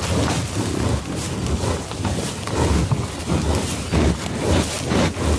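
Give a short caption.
A buffalo (American bison) sniffing and eating in tall grass: irregular breathy puffs and noisy rustling.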